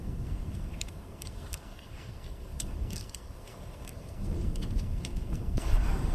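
Scattered light clicks and rustles of tent gear being handled and packed away. From about halfway, wind rumbles on the microphone. Near the end it turns to louder rustling of a rucksack being stuffed, with the wind buffeting harder.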